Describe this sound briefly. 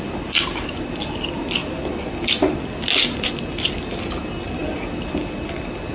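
Biting kernels off an ear of corn on the cob and chewing them close to the microphone: a handful of sharp, crisp bite clicks.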